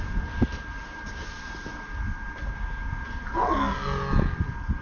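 A lion gives one short call about three and a half seconds in, lasting about a second, over a steady low rumble and a constant thin high tone.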